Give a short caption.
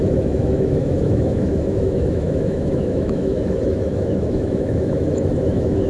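Wind buffeting the camera microphone: a steady low rumble, with a faint steady hum underneath.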